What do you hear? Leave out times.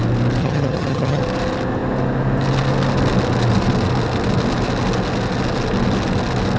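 Steady cabin noise of a car driving at speed on a wet expressway in rain: tyre hiss on the wet road with a low drone from the engine and road.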